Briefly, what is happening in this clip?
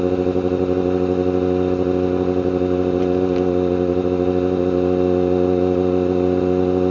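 BMW K1200R's inline-four engine running at steady revs.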